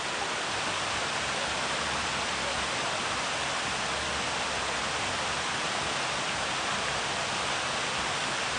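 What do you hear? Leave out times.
Water from a large tiered display fountain's many jets spraying and splashing down into its basin: a steady, even rush of falling water.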